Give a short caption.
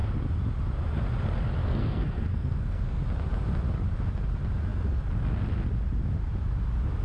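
Wind buffeting the microphone of a motorcycle at riding speed: a loud, steady low rumble that masks most other sound.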